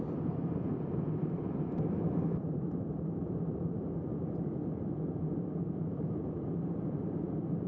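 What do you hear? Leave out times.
Airbus A319 cabin noise in cruise: a steady, low drone from the engines and the airflow, heard from inside at a window seat.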